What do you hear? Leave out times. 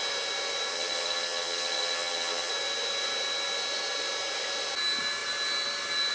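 Dense, steady chorus of tropical rainforest insects at night, many high, even trills layered together. A few soft clicks and knocks of things being handled come through it.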